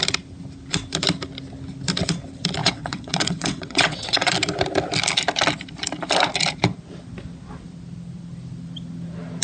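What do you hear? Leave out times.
Small screwdriver clicking and scraping against the screws and clear plastic shell of a Hexbug BattleBots Witch Doctor toy, in quick irregular taps.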